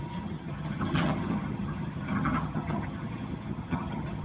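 Hydraulic excavator's diesel engine running steadily at a distance. A loud crash of debris comes about a second in, with a few lighter clanks later as the bucket works the demolition rubble.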